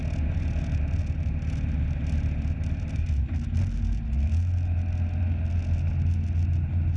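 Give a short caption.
Motorcycle engine running steadily at track speed, heard from an onboard camera with wind rush over the microphone.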